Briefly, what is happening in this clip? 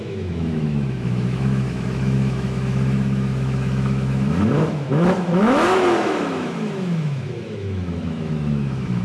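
BMW E92 M3's V8 running with its mufflers removed, idling steadily with the raw, unmuffled exhaust note.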